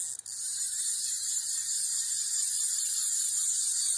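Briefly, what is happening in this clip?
Spinning fishing reel's drag buzzing as the kite pulls line off against it. The buzz is loud, steady and high-pitched.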